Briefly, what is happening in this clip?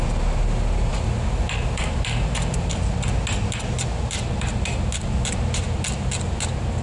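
Stick-welding arc crackling and popping irregularly at a steel pipe joint, over a steady low engine drone.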